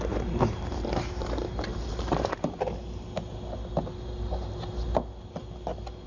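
Plastic interior trim panel being handled and pressed into place: plastic scraping and rubbing, with a series of short sharp clicks and knocks as its retaining clips pop in. A steady low hum runs underneath.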